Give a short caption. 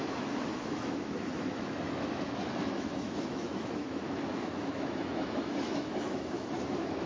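Freight train of autorack cars rolling past at close range: a loud, steady rumble of steel wheels on the rails as car after car goes by.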